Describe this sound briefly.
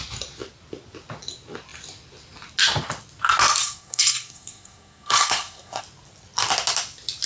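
Close-up chewing of a mouthful of chalk.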